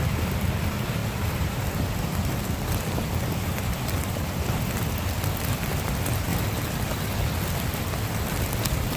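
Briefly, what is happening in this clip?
Steady rain falling in woodland, with scattered drops ticking close by and a low rumble underneath.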